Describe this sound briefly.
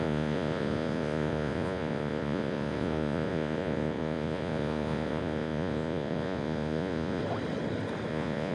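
Passing loaded inland container barge: a steady low rumble mixed with rushing water from its bow wave and wash, slowly fading.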